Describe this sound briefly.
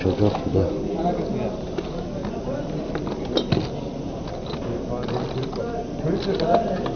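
Voices talking in the background, mixed with light clicks and clatter of small metal and plastic objects being moved about on a crowded table.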